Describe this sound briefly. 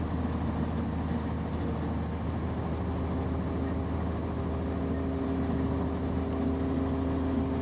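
Cummins ISC diesel engine of a 1999 NovaBus RTS transit bus running steadily, heard from on board.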